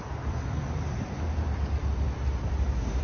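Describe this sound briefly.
City street traffic noise.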